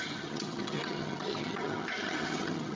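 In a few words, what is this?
knocking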